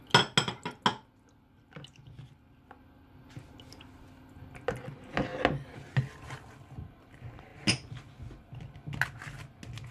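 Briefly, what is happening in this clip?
Scattered knocks and clatter of a glass container against a plastic colander and mixing bowl as soaked, sliced potatoes are drained and tipped out.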